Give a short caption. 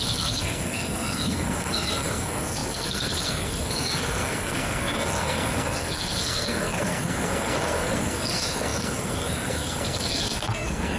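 Outdoor wildlife ambience: small birds chirping over a steady background hiss.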